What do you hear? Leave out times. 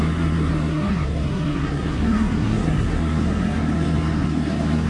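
CFMOTO ATV engine running under load on a climbing dirt track, its revs rising and falling with the throttle.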